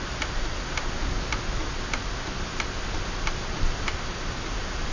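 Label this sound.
clicks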